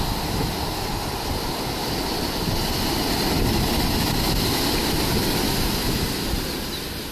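Ocean surf breaking on a sandy beach, a steady wash that swells as a wave crashes about three and a half seconds in, eases, then builds again near the end. Wind buffets the microphone underneath.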